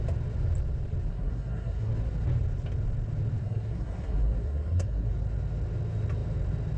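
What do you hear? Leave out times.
Diesel engine of a piece of heavy logging equipment running steadily with a low rumble.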